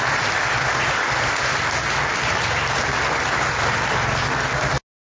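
Audience applauding: steady, dense clapping that cuts off suddenly near the end.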